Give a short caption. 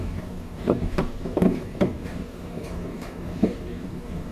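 Screwdriver turning a terminal screw on a barrier terminal strip, with irregular small clicks and knocks as the crimped ring terminal and wires are handled and seated. A steady low hum runs underneath.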